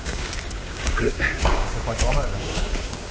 Martelage / Cornimont, France - Martelage, ambiance 1
Dans le cadre de l’appel à projet culturel du Parc naturel régional des Ballons des Vosges “Mon village et l’artiste”